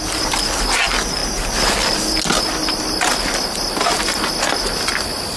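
Crickets chirping steadily in a continuous high-pitched trill, with about six short clicks and scuffs scattered through.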